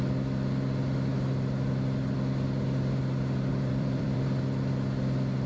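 Steady drone of a Beechcraft Bonanza's six-cylinder piston engine and propeller, heard inside the cockpit, with the prop control set full forward for the descent on final approach.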